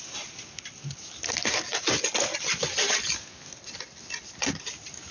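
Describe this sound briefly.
Paper bookmarks and card packaging being handled.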